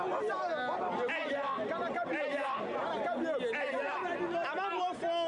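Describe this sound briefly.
A man speaking loudly and without pause, with other voices overlapping in the background.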